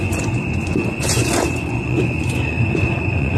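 Footsteps and a few light knocks and scuffs from a camera being carried over ground at night, the sharpest about one and a half seconds in. Under them runs a steady high-pitched insect trill.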